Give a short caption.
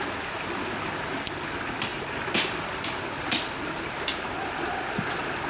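A flowing stream rushing steadily.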